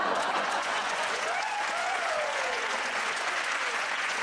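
Audience clapping steadily, with laughter and a few voices rising and falling over the applause.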